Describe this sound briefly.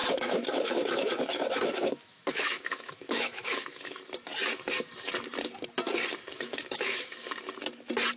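Metal spatula scraping and clattering against a metal wok in repeated strokes as fried taro sticks are tossed.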